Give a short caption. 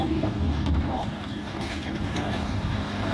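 Refuse truck running at idle while its rear Terberg electric bin lift tips wheelie bins into the hopper.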